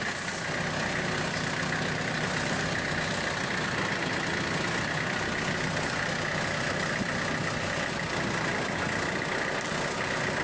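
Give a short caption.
Compact tractor engine running steadily under load as its front loader lifts a fallen log.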